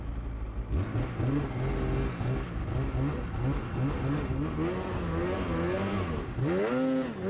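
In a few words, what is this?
snowmobile engine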